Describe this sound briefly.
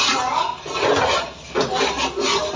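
A metal spoon scraping and clinking against a steel cooking pot as the food inside is stirred.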